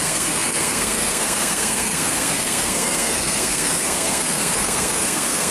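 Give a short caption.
Steady rushing of a waterfall and its stream, an even wash of water noise.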